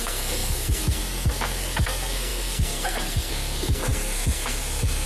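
Onion and fresh spinach sizzling in a skillet as the spinach wilts down. A utensil clicks against the pan every half second or so as they are stirred.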